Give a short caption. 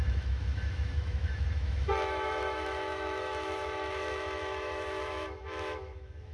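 Two Amtrak GE Genesis P42 diesel locomotives under power, engines running, sound a multi-chime air horn.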